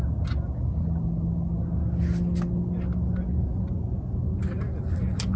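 Steady low engine rumble with a held humming tone, with a few faint short clicks scattered through it.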